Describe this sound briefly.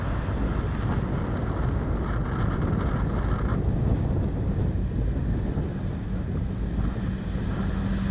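Steady wind rushing over the microphone of a camera on a moving bicycle, mixed with road traffic noise.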